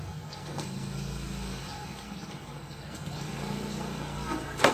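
Domestic cat growling in long low rumbles that break off every second or two for breath while it is held down and struggles, with small birds chirping repeatedly. A single sharp knock near the end is the loudest sound.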